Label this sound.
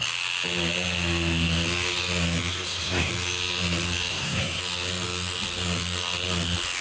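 electric motor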